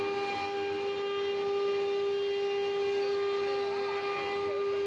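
Spindle motor of a stone-engraving CNC router running with a steady whine, with a light hiss underneath.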